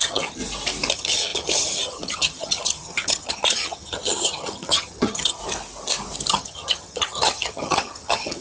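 Close-miked chewing and lip smacking of two people eating soft maize dhido and chicken curry with their hands: many sharp, wet mouth clicks in an uneven run.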